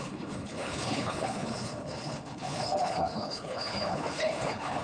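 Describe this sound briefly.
Komatsu PC200 crawler excavator's steel tracks running over a steel ramp and truck deck with irregular squeaks and metallic scraping as the machine climbs aboard, over the steady hum of its diesel engine.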